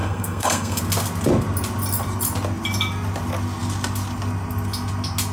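A few light clicks and a soft knock of a plastic salt container being lifted off a steel plate and handled, over a steady low hum.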